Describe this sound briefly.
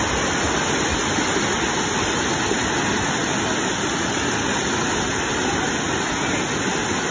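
Fast mountain river rushing through whitewater rapids and around boulders in a canyon: a steady, loud rush of water.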